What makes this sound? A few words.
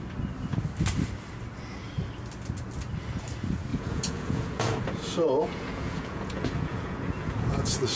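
power drill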